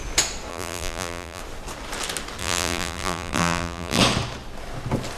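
Paper rustling as an envelope of banknotes is handled, then two sharp knocks about half a second apart.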